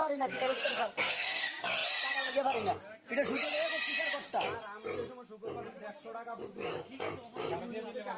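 Piglet squealing while restrained and injected with a syringe: two long, shrill screams about a second and a half and three and a half seconds in, then shorter squeals and grunts from the pen.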